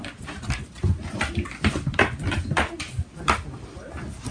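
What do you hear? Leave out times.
Young puppies scuffling and playing together: frequent small clicks and scrabbles of paws and claws.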